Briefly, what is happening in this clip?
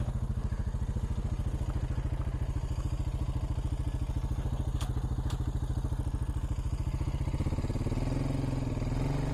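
Vehicle engine running steadily under way.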